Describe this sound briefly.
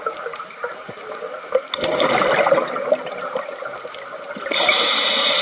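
Scuba diver breathing through a regulator underwater.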